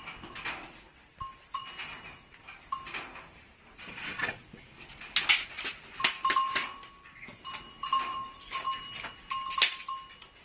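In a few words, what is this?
firewood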